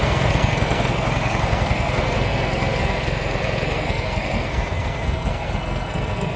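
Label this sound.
backhoe engine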